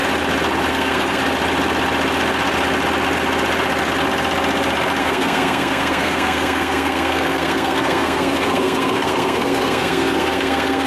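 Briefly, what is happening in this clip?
Rice-husk bran grinding mill running steadily under power, a constant engine-and-grinder drone as it mills husks into fine bran.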